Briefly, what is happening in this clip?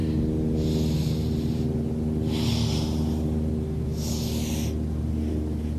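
A person's breathing, about six audible hissing breaths at an even pace, over a steady low drone.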